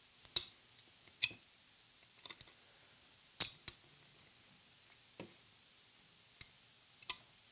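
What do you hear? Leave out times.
Flush cutters clipping PLA support material off a 3D print: sharp, irregular clicks and snaps as pieces of plastic are cut and break away.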